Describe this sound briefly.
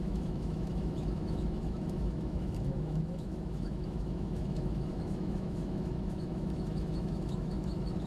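Steady engine drone and airflow noise inside the cabin of an Airbus A321 airliner, with a constant low hum.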